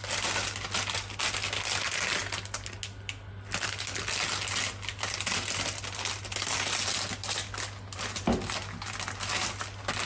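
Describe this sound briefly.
Plastic instant-noodle packet crinkling and tearing as it is opened and handled, in dense crackly runs.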